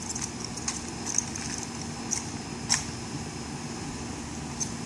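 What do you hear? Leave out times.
Scattered sharp slaps, clicks and light metallic jingles from a bayonet-fixed M1903A3 drill rifle being spun, tossed and caught by hand, at irregular intervals over a steady low hum.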